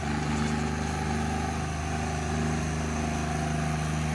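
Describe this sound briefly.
Stunt tractor's diesel engine running hard at high revs as the tractor spins and wheelies.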